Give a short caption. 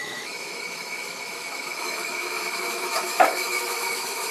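Bandsaw running steadily with a constant whine, its blade cutting through a thick wooden cylinder.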